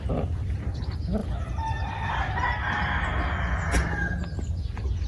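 A rooster crowing once, a long crow that starts about one and a half seconds in and lasts about three seconds.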